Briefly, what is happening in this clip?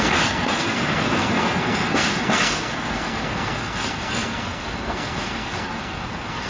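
A freight train's covered hopper wagons rolling past at close range, their wheels clicking over the rail joints.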